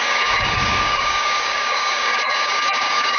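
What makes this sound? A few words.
heat gun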